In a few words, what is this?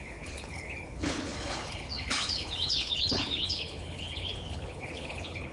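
songbird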